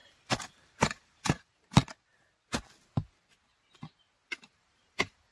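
A short-handled mattock chopping into forest soil over and over, about two strikes a second with a brief pause midway, digging out winter bamboo shoots.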